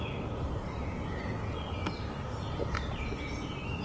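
Two sharp knocks about a second apart, like something small bouncing, over birds chirping outside.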